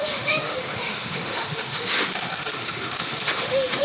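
Feet scuffing and scraping through loose sand as a small playground merry-go-round is pushed round, with a run of gritty scrapes about two seconds in, under faint voices.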